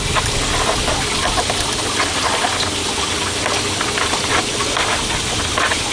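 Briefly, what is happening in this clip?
Stainless-steel deck fill caps being worked open with a metal deck key: scattered clicks and scrapes of metal on metal.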